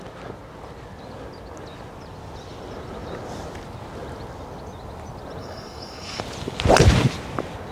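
A seven wood swung at a golf ball: a short swish of the downswing, then one sharp click as the clubhead strikes the ball about seven seconds in, struck cleanly out of the middle. A light tick follows just after.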